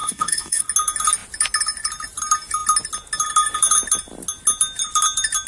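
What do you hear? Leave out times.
Yalova Kıvırcık sheep grazing close by: a rapid, irregular crisp crunching as they tear and chew dry grass, with a small collar bell jingling on and off as they move.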